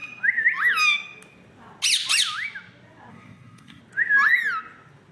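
Indian ringneck parakeets calling: loud squawks in four short bouts, each note rising and then falling in pitch.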